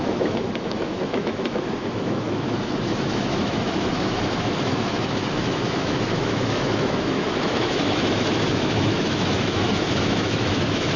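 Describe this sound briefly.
Automatic car wash heard from inside the car: a steady loud rush of water and foam pounding the windshield and body.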